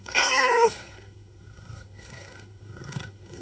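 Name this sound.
cat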